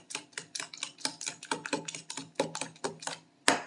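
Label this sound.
spoon in bowl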